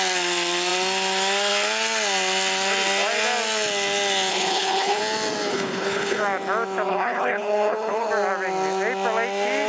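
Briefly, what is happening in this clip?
Gasoline chainsaw running under load while cutting through thick lake ice, its engine pitch rising and falling in a slow, repeated rhythm as the bar is worked through the cut.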